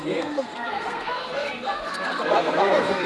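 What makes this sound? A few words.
crowd chatter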